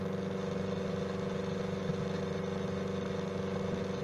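A steady low hum of several level tones, with no speech over it.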